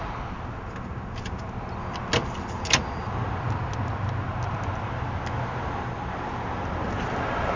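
Steady low rumble of street traffic ambience, with two sharp clicks close together about two and a half seconds in.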